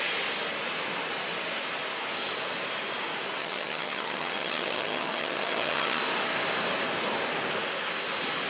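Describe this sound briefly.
Steady jet engine noise from airliners on the apron: a continuous rush with a faint steady whine, without rises or falls.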